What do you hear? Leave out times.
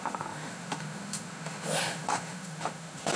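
Scattered clicks and knocks of an induction cooker's glass top panel and plastic housing being lifted apart and handled, about half a dozen sharp knocks in all.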